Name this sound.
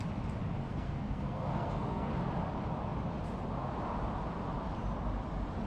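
traffic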